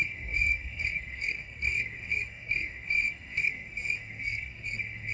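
Insect chirping on one high pitch in an even rhythm, about two chirps a second.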